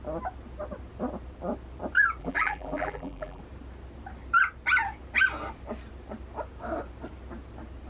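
Litter of puppies about two and a half weeks old whimpering and squealing in short, high-pitched cries, loudest in a cluster about one and a half seconds in and again around four and a half seconds in.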